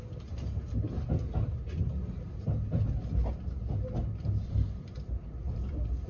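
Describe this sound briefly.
Running noise of a 683 series electric train heard inside the passenger cabin: a steady low rumble with scattered short clicks of the wheels over the track.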